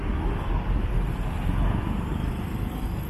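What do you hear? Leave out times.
City street traffic: cars and other motor vehicles running and passing, a continuous rumble with engine hum that swells and fades several times.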